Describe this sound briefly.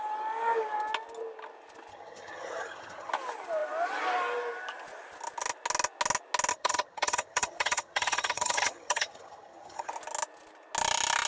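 Wooden mallet tapping the table's glued panels home.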